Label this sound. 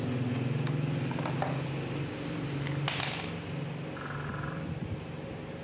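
machine hum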